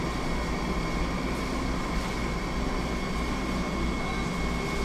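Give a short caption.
A machine running with a steady low hum and a faint, even high whine.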